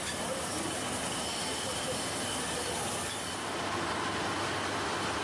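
Beer bottling line running: conveyor and filling and labelling machinery carrying glass bottles, a steady mechanical noise with a faint high whine.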